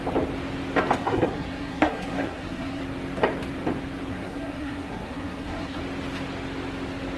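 Scattered metallic clicks and knocks of hand tools at work on an open engine during the first half, over a steady mechanical hum that carries on alone after that.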